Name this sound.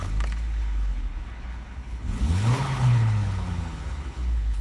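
car engine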